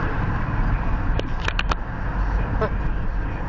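Car cabin driving noise picked up by a dash cam: a steady low road and engine rumble, with a few sharp clicks between one and one and a half seconds in.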